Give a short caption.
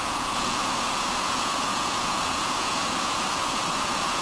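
Rainwater overflowing a dam's spillway: a steady, loud rush of falling water.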